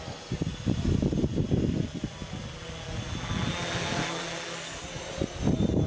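Homebrew H-frame quadcopter's electric motors and propellers buzzing in flight, swelling as it passes close about three and a half seconds in, with the pitch sweeping as it goes by. Irregular low buffeting comes before and after the pass.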